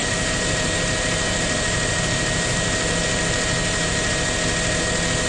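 Steady drone of a news helicopter's engine and rotors, heard from on board, with a few constant whining tones over it.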